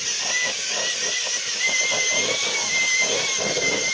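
Cordless drill-driver spinning a paddle mixer through a bucket of wet finishing putty. The motor runs with a steady whine over the churning of the paddle in the mix.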